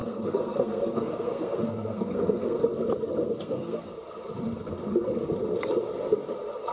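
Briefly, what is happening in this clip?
Muffled underwater bubbling and gurgling from scuba divers' regulators venting exhaled air, heard through a camera held underwater.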